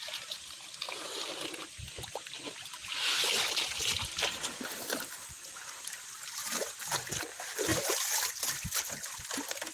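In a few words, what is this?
water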